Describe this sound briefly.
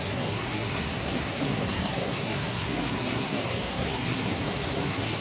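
Rushing water of a shallow, rocky mountain stream.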